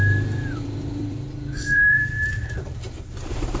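Pigeons cooing, with two long steady high whistle notes, the first sliding down at its end and the second about a second later.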